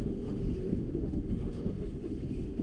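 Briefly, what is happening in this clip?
Wind buffeting the microphone: a steady, dense low rumble, with a few faint small clicks and knocks now and then.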